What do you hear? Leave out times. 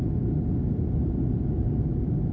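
Steady cabin noise of a Boeing 787-8 airliner with two GEnx-1B engines: an even, loud rumble of engines and airflow heard through the cabin, with a faint steady tone above it.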